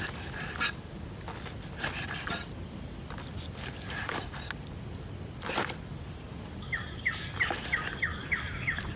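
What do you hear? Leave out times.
A cleaver slicing raw beef on a wooden chopping board.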